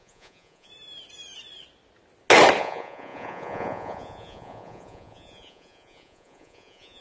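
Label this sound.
pistol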